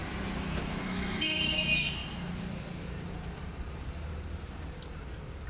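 Road traffic going by, with a vehicle's engine running steadily and a short horn toot about one and a half seconds in.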